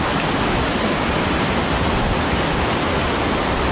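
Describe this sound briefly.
Steady rush of a fast mountain creek: an even, unbroken hiss of moving water.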